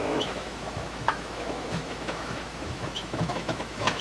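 Geiger counters ticking at random: a few faint, irregularly spaced ticks and short high chirps over near silence.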